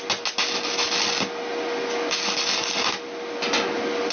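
Stick (MMA) electrode welding arc crackling and hissing in stuttering bursts on thin sheet steel, with a filler rod fed into the puddle. The arc breaks off briefly about three seconds in, then strikes again.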